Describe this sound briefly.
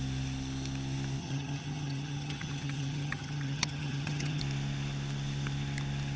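Outboard motor driving a hydrofoil boat at a steady speed, one even engine note throughout.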